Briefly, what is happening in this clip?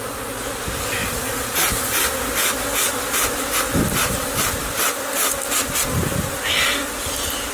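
A swarm of bees buzzing in a steady, many-toned hum around their wild honeycomb nest as it is broken open.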